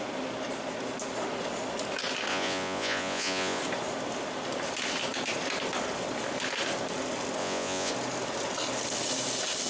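Butter sizzling as it melts in a stainless steel skillet of chicken drippings, with scattered light clicks and scrapes of a wooden spatula. The sizzle grows louder near the end.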